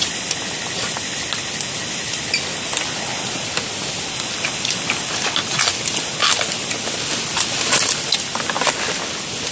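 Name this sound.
clicks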